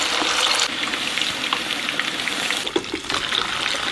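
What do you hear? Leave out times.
Scattered clinks and taps of cookware.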